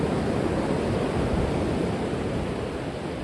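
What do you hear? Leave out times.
Ocean surf breaking offshore and washing in over a shallow rocky shore: a continuous rushing wash that swells and eases in slow surges.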